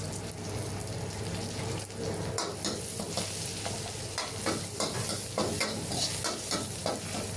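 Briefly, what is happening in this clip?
Garlic and black pepper sizzling in hot oil in a metal wok.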